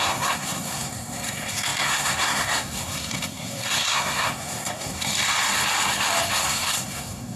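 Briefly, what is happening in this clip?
Dry packed-sand chunks crushed and crumbled by hand.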